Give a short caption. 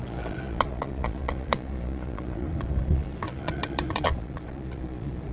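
Light clicks and taps of a plastic oil funnel knocking against the engine's oil filler opening as it is worked loose and lifted out.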